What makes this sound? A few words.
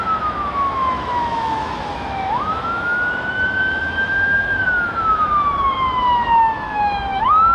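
siren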